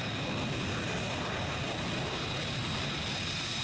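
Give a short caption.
CF-18 Hornet's twin jet engines on a takeoff run and climb-out: loud, steady jet noise with a constant high-pitched whine over it.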